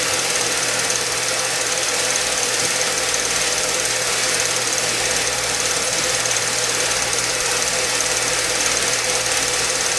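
Steady mechanical whirring and hiss with a constant low hum, unchanging throughout, from the audio of the film clip being played back.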